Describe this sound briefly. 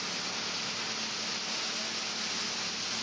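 Paddy thresher running steadily: a moderate hum that becomes much louder.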